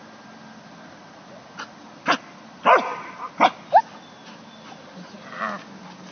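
Belgian Malinois giving a quick burst of about four short, sharp barks about halfway through, the loudest just after the first, ending on a brief rising yip.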